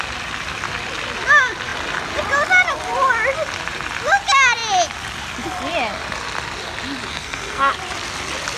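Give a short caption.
Water splashing and running steadily on a splash pad.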